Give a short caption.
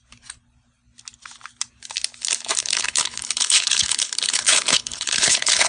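A 2020 Bowman Chrome trading-card pack wrapper being crinkled and torn open.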